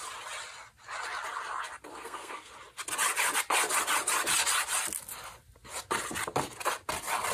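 Tip of a plastic squeeze bottle of liquid adhesive rubbing and scratching across 65-pound kraft cardstock as glue is squeezed out in long squiggly lines. The sound is faint, in uneven stretches with short pauses.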